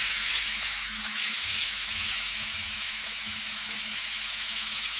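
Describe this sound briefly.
Marinated meat sizzling in hot oil in a frying pan.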